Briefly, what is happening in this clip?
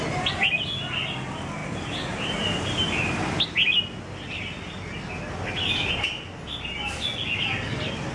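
Red-whiskered bulbul singing.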